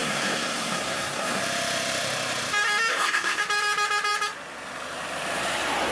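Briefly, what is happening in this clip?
Road traffic at close range.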